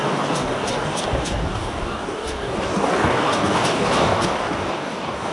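Sea waves washing against the rocky shore, a steady rushing that swells about two and a half seconds in, with scattered faint high ticks over it.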